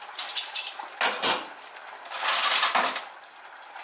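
Metal tongs and a ceramic plate clinking and scraping against a metal wok as zucchini noodles are handled: a few short clinks in the first half, then a longer, louder clatter about two and a half seconds in.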